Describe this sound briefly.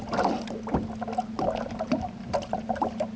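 Boat motor running steadily at trolling speed, a constant low hum, with frequent small knocks and splashes as water slaps the aluminium hull.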